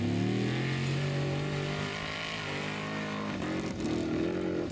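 Formula Offroad hill-climb buggy's engine at full throttle, its revs rising over the first second and then held high. In the last second or so the revs swing quickly up and down.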